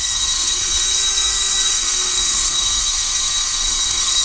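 Power drill running steadily as its bit drills out a rivet in a diecast metal toy body, a constant motor whine with a high hiss that sags slightly in pitch near the end as the bit bites.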